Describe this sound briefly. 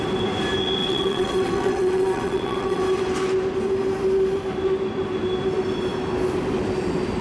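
Freight train cars rolling past on a curve: a steady rumble of steel wheels on rail.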